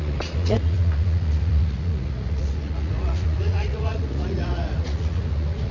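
Street ambience: a steady low traffic rumble with indistinct voices of people nearby. There are a couple of sharp clicks less than a second in.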